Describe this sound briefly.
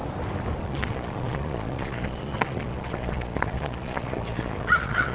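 Footsteps and faint rustle while walking outdoors.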